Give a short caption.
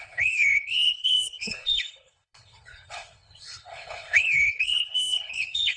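Oriental magpie-robin (kacer) singing.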